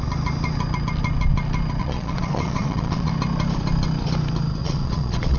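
Small engine running steadily with a low hum, with one dull thump just under one and a half seconds in and a quick series of faint high chirps in the first half.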